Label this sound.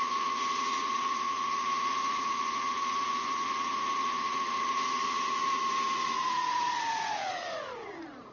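RC plane motor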